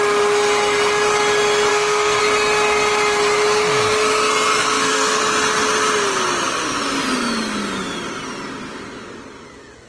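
Corded trim router running steadily at full speed with a high whine, then switched off about six seconds in and winding down, its pitch falling as it fades out over a few seconds. A couple of light knocks near the end.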